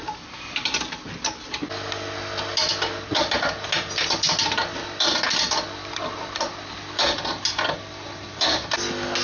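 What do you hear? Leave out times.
Irregular metallic clinks and knocks of hand tools as a spanner is fitted and worked on a moped's exhaust fixings.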